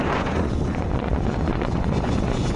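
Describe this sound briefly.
Dirt bike engines revving up and down under load as the bikes climb a steep grassy hill, the pitch rising and falling again and again.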